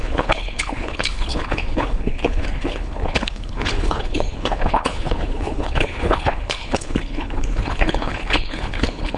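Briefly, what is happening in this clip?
A person chewing and biting into boiled dumplings, a steady run of small, irregular mouth clicks and smacks.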